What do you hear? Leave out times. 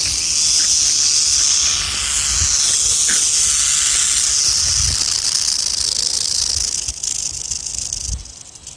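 Diamondback rattlesnake rattling its tail: a continuous high dry buzz.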